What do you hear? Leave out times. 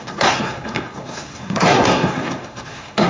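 Plastic windshield-wiper cowl cover pieces of a Honda Civic being unclipped and pulled free by gloved hands: a run of sharp plastic clicks and knocks with short scraping rubs.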